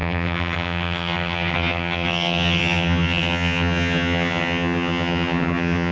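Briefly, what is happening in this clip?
A low, steady engine drone over a constant rush of outdoor noise and wind.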